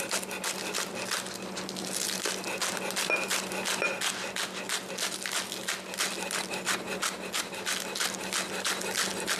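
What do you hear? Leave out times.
Chef's knife chopping green onions on a wooden cutting board. A few separate knocks come first.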